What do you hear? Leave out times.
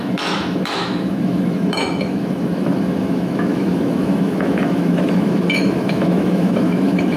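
Hammer blows on a steel punch held on a red-hot 1045 steel block on the anvil, driving the eye of a hammer head.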